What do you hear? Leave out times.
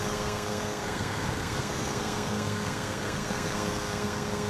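Rush of air over an onboard camera on an FX-61 Phantom flying wing, with the steady whine of its NTM 2836 brushless motor and 10x5 propeller.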